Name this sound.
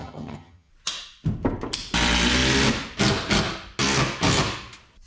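circular saw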